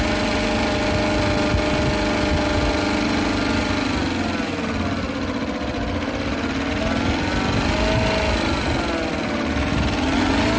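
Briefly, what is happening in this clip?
2006 Honda 8 hp four-stroke outboard running with its cowling off, clamped in a flush tub, being flushed with salt-removal solution. Its revs rise and fall a few times as the tiller throttle is worked.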